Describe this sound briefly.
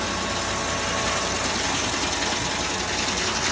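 Foley Belsaw circular sawmill running: a loud, steady mechanical whir and rattle with a constant hum.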